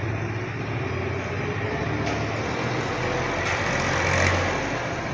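Clicks and light knocks of hands working on a ceiling fan's hub and canopy, one sharp click just after the start, over a steady low rumble.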